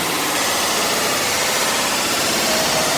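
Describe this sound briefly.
Waterfall pouring over rocks: a steady, unbroken rush of falling water.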